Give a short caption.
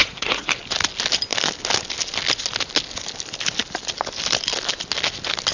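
Dried maize kernels being scraped off a cob with an old spoon-like hand tool: a quick, irregular run of faint crackling clicks as the kernels snap loose and fall onto a pile of kernels.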